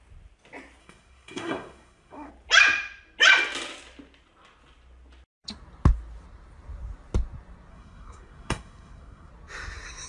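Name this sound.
dog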